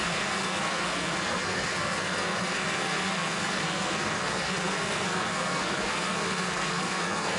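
Soviet Salyut (Penzmash SVPR-201) electric centrifugal juicer running at full speed, a loud steady whir with a low hum, as tomatoes are dropped in and grated to juice.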